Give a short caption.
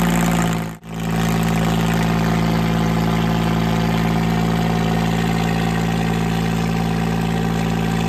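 Sonalika DI 35 tractor's diesel engine running loud and steady, held at constant revs for a rear-tyre burnout.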